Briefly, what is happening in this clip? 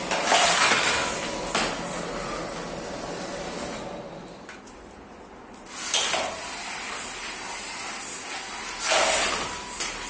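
A 1 kg sumo robot's drive motors and wheels in three short noisy bursts as it dashes across the ring, with a knock or two as the robot is set down and picked up.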